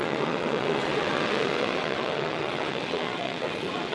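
Street traffic with city buses driving past: a steady engine and road rumble that swells in the middle and eases off toward the end.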